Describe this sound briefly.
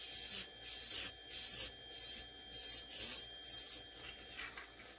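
Airbrush spraying paint.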